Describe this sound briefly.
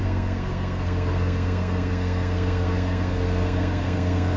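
Takeuchi TB235-2 mini excavator's diesel engine running steadily.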